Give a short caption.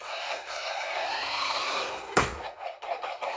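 Toy-grade radio-controlled Lightning McQueen car's small electric drive motor and gears whining in bursts, the pitch rising and falling as the car speeds up and slows, with short pauses between runs.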